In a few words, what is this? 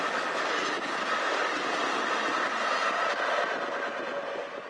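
passenger train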